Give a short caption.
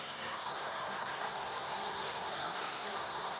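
Bosch hand blender running steadily in a jar of milk and vanilla ice cream powder, mixing it into a liquid ice cream mix, with a steady motor whine.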